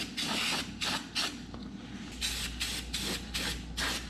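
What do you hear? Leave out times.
Aerosol spray paint can spraying in many short bursts of hiss.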